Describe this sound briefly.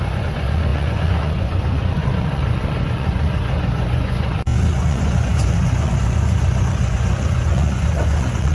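Off-road jeep's engine running steadily at low speed, heard from inside the cabin, with scattered clicks and rattles as it drives over a rough dirt track.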